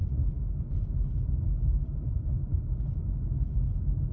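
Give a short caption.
Steady low rumble of tyre and engine noise heard inside a car driving at low speed on a residential road.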